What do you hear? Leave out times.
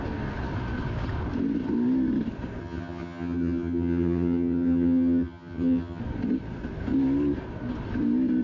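Two-stroke enduro dirt bike engine revving up and down as it is ridden, its pitch rising and falling over and over with the throttle, with brief drops as it is backed off.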